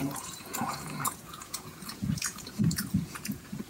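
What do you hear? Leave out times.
A man chewing a bite of pizza close to the microphone: faint, irregular chewing with small wet clicks of the mouth.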